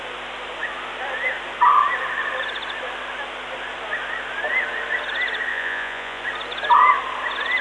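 Night-time bush chorus of animal calls: a string of short chirping whistles that rise and fall in pitch, repeated over and over, with a louder short call about one and a half seconds in and again near the end, over a steady hiss.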